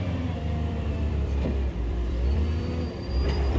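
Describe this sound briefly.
Wheel loader's diesel engine working hard as it carries a bucket of leaves to a rear-loader garbage truck and dumps it into the hopper.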